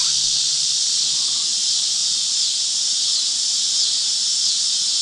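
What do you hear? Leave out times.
Steady high-pitched chorus of insects trilling.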